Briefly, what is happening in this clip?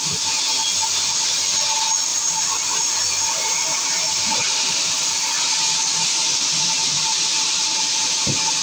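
Large vertical band saw ripping lengthwise through a log: a steady hiss of the blade cutting wood over a constant whine from the running saw.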